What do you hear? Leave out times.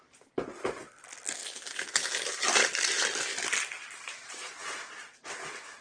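Trading-card pack wrapper crinkling as it is handled and torn open.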